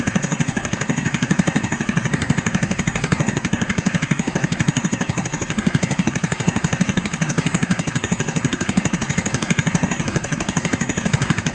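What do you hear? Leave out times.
Small boat engine running at a steady speed, an even rapid beat that does not change.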